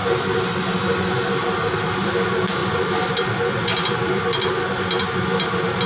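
Laser welder at work on an aluminium cylinder head: a steady machine hum with short, sharp ticks as the laser fires. The ticks come as a small cluster near the start, then singly about every half second.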